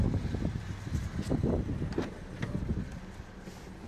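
Ford Ka+ 1.2 idling, heard under rumbling wind and handling noise on the microphone, with a few light knocks. The rumble eases about halfway through, leaving a steadier low idle hum.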